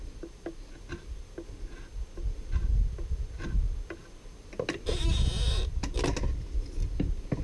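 Draw knife shaving the end of an ash hammer handle clamped in a wooden shave horse: a run of light, short cuts, then a longer scraping stroke about four and a half seconds in. Several knocks and clunks of wood on wood follow as the handle is shifted in the horse.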